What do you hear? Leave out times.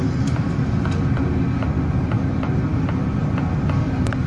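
Steady low rumble of strong wind and heavy seas on a cargo ship's open deck in a storm, with a few faint ticks above it.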